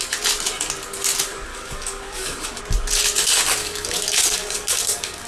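2020 Panini Contenders Football trading-card pack wrappers crinkling and tearing as packs are torn open by hand, with cards rustling. There is a sharper knock about two and a half seconds in.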